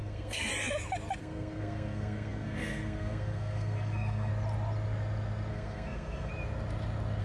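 Steady low engine hum throughout, with a brief loud burst of noise and voice about half a second in.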